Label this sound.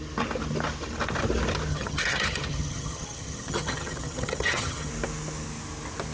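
matchsticks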